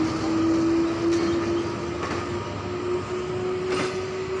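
EP1M electric locomotive pulling a passenger train away, its whine rising slowly in pitch as it gathers speed, over the rumble of coaches rolling past, with a few sharp clicks from the wheels on the rails.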